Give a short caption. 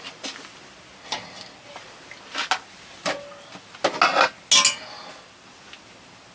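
Metal cookware clinking and knocking on a folding camping gas stove as a kettle is lifted off its pot supports and a frying pan is set on. Scattered light clinks.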